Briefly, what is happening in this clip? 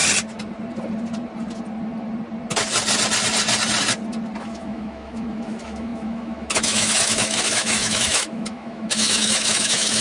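Arc welding tubing onto a scooter frame.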